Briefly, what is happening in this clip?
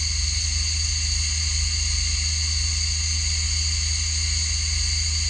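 SEPECAT Jaguar's Rolls-Royce Turbomeca Adour turbofan running on the ground: a steady high whine over a deep rumble.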